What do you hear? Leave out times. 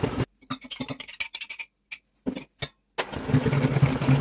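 Electric hand mixer running, its wire beaters whirring in a stainless steel bowl of batter.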